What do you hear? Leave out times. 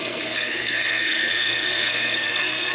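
Bandsaw motor and blade running with a steady hum.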